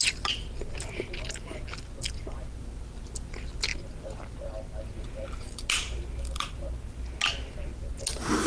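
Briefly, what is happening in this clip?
Close-up eating sounds: wet chewing and lip smacks with irregular sharp clicks and snaps as crab legs and seafood are picked apart and eaten by hand.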